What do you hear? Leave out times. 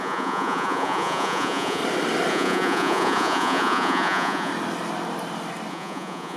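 An engine passing by.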